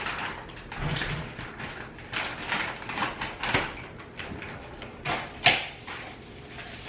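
Plastic wrap crinkling and rustling as it is torn off a large framed mirror, with cardboard packing strips scraping and knocking against the frame. Sharp louder clicks come right at the start, about three and a half seconds in and about five and a half seconds in.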